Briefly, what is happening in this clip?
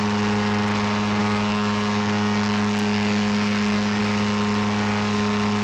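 Electric motor and propeller of an RC paramotor running with a steady drone.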